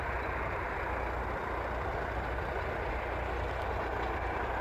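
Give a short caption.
Boeing 737-300 jet engines running steadily at low power as the airliner taxis.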